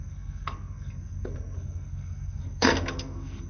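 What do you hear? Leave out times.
Metal clinks and rattles from a riding mower's steel deck-lift bracket and linkage being worked loose by hand.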